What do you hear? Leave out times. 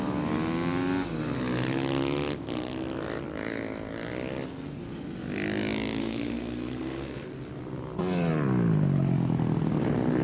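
Supermoto race motorcycles racing, their engines revving up and falling back over and over as they accelerate and brake, with more than one engine heard at a time. The sound breaks off and changes abruptly a few times.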